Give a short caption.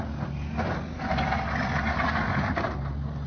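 A Caterpillar hydraulic excavator's diesel engine runs steadily, rising and falling as the bucket teeth scarify an old double bituminous surface treatment (DBST) road surface. Broken bitumen slabs give repeated scraping and sharp cracks and knocks.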